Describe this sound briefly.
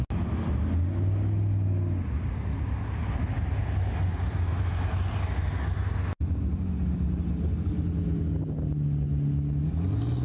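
Car engines idling with several short blips of revs, the pitch rising and falling. The sound is joined from separate clips.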